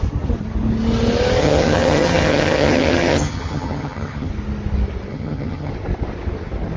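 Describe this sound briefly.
Turbocharged 2JZ 3.0-litre inline-six of a manual Lexus IS300 accelerating hard through the gears, heard from inside the cabin: the engine note climbs, drops at each gear change and climbs again.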